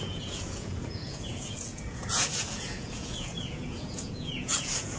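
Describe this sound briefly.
Chicks cheeping in short, falling peeps, over scattered clicks and rustling as soil from a woven sack is handled and spread by hand on a concrete floor.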